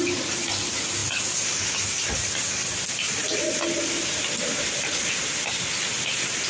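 Steady hiss of rain falling, with scattered drips and light ticks.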